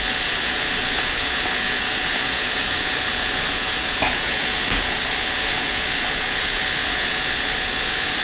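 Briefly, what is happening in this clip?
Low, steady background hiss and faint hum of room tone, with two short clicks.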